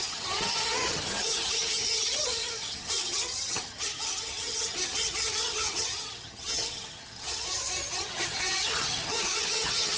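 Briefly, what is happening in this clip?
Nitro-powered RC truggies racing on a dirt track, their small engines revving up and down in pitch as they accelerate and brake.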